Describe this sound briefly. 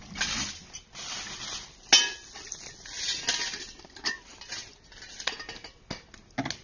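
Metal pots, pans and utensils handled in cooking.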